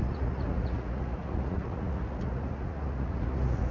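Wind rumbling on the microphone over the wash of surf, a steady noise with a few faint ticks in the first half second.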